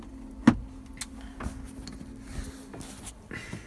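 Steady low hum inside a tractor cab, with one sharp knock a little under a second in and a few lighter clicks and bumps as the camera is handled.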